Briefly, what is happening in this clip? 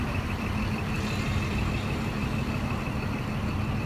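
Scania R 420 truck's diesel engine idling steadily, with a steady high-pitched whine over it.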